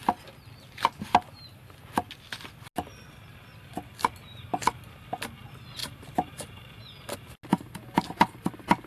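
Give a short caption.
Cleavers chopping fresh red chilies on round wooden chopping blocks.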